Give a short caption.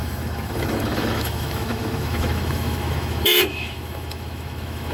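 Off-road SUV engine running low and steady as it crawls slowly over rock.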